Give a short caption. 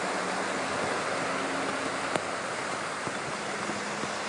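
Cars and trucks ploughing through deep flood water on a freeway: a continuous rushing splash of water spray mixed with traffic noise.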